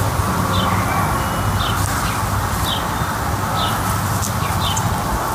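An animal calling faintly outdoors: short, high, slightly falling chirps, about one a second, over a steady low hum.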